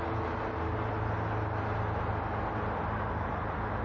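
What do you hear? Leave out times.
City street traffic noise.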